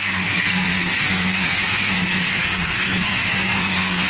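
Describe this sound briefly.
A pump set running steadily, with water pouring out in a constant rush over a low, even hum.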